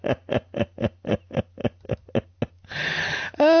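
A man laughing hard in a long run of short, evenly spaced pulses, about four a second, that gradually fade, then a gasping breath in near the end.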